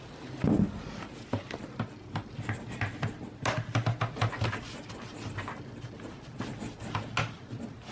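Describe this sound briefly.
Plastic snap-in clips of a ThinkPad E480 laptop's bottom cover clicking and snapping loose as a plastic card is worked around the seam, with irregular sharp clicks and a couple of louder snaps carrying a dull knock.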